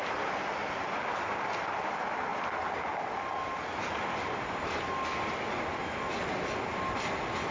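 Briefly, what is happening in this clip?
Modern low-floor articulated tram rolling toward and past on street track: a steady rumble of steel wheels on rail.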